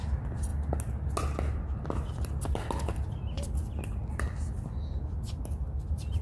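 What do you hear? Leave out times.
Pickleball paddles striking the plastic ball in a rally: a series of sharp pocks.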